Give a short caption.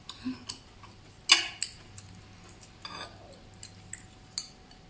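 A person chewing food quietly, with faint mouth clicks.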